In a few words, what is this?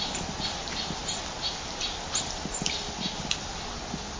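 bird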